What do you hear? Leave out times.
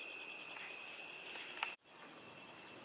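Crickets chirring in a steady, high-pitched chorus.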